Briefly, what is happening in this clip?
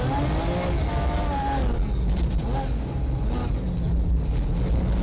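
Rally car engine heard from inside the cabin, pulled hard and revving up and dropping back repeatedly through gear changes, over heavy road noise.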